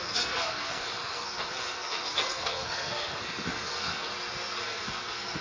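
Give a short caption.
Radio-controlled off-road cars running on a dirt track, their motors rising and falling as they accelerate and brake.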